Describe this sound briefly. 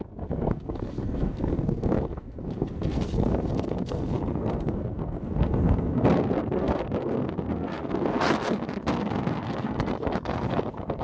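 Wind buffeting the camcorder's built-in microphone, a heavy low rumble that swells and drops in uneven gusts.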